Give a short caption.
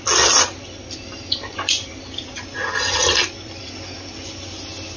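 A person slurping noodle soup: two short slurps of noodles.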